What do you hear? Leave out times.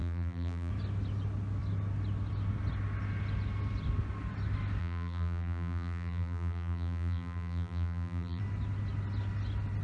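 Steady low electrical hum from the high-voltage substation and overhead power lines, with small birds chirping in short high notes throughout.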